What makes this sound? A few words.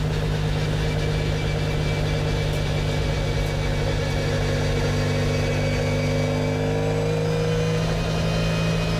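car engine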